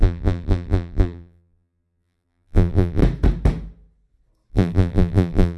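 Knocking on a wooden door: three rounds of about five quick, heavy knocks each, with a pause of about a second between rounds.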